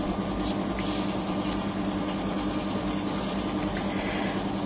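Low steady electrical-sounding hum of background room noise, with a few faint light ticks.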